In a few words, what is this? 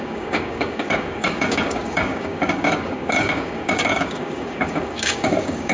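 ratchet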